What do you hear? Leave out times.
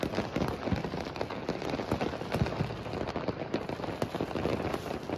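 Many fireworks and firecrackers going off at once: a dense, unbroken run of bangs, pops and crackle.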